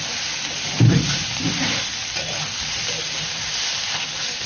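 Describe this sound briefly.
Soya chunks, potatoes and peas frying in oil in an iron kadai, sizzling while a metal spatula stirs and scrapes the pan.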